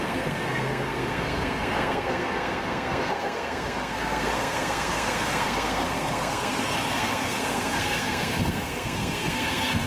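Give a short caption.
A VR InterCity train of double-deck coaches, pushed by an Sr2 electric locomotive at the rear, passing close by: a steady loud rumble of the wheels running on the rails.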